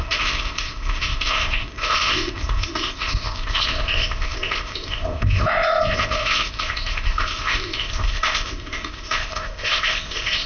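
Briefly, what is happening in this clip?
Threadfin fish fillet frying in shallow oil in a pan: a steady sizzle full of small crackles and pops.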